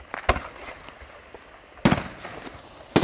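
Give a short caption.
Aerial firework shells bursting overhead.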